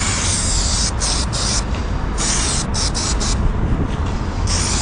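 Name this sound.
spray can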